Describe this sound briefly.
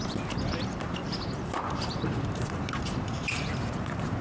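A tennis ball struck by a racket and bouncing on a hard court.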